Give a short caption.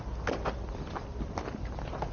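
Footsteps of a person walking, an irregular series of short steps.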